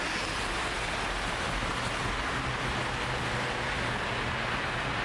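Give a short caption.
Lionel O gauge model trains running on three-rail track: a steady, loud rumble of wheels and motors with a low hum underneath.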